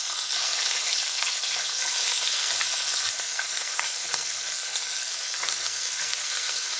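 Hot mustard oil sizzling steadily with small pops as a batch of small puti fish (pool barb) fries in a kadai, more fish going into the oil.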